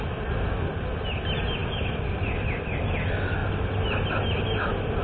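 Small birds chirping in quick runs of short, falling notes, over a faint steady low hum from the honeybees of an open hive.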